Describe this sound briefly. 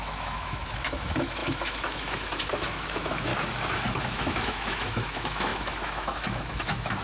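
Heavy construction machinery's diesel engine running steadily.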